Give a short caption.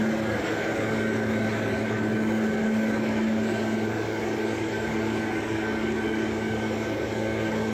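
Parking lot sweeper running steadily: a low engine hum with a thin high whine above it and a rushing noise throughout.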